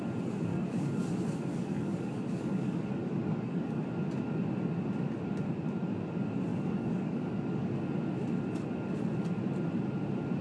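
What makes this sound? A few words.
airliner cabin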